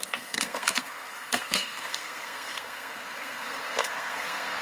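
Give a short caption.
A red plastic tractor toolbox being handled and shut.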